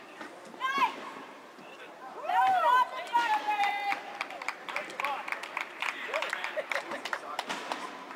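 Players' voices shouting and calling out across an open field, with a long drawn-out shout about two and a half seconds in. In the second half comes a run of quick, sharp clicks.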